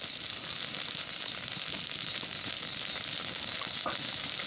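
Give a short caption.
Wood campfire burning with a steady hiss and many small crackles under a hot grill pan.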